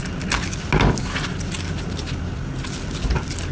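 Scissors cutting a strip of Velcro: small snips and rustles, with one louder knock about half a second in.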